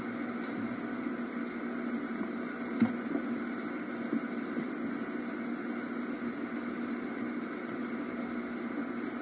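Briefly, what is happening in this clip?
Steady hum and hiss of an old camcorder videotape soundtrack, with a few faint clicks scattered through it.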